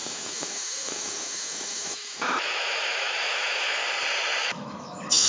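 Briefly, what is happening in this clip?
A run of workshop power-tool sounds: a short loud spraying blast, a steady electric-motor hum.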